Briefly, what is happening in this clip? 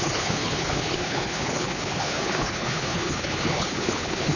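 Shallow stream water running steadily down a narrow channel, splashing over stones.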